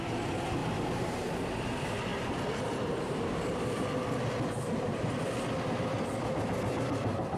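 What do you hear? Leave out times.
SEPTA electric multiple-unit commuter train passing close at speed: a loud, steady rumble of wheels on rail, with clicking over rail joints.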